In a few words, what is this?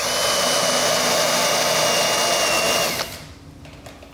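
drill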